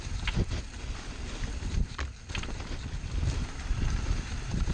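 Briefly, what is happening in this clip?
Mountain bike riding fast down a rough dirt trail: wind buffeting the microphone and tyres rumbling over dirt and rocks, with frequent knocks and rattles from the bike over bumps.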